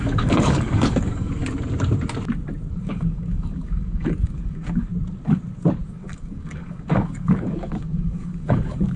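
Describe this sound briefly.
A small fishing boat's engine running with a low steady rumble, under scattered short knocks.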